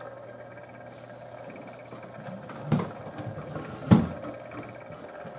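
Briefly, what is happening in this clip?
A few dull thumps.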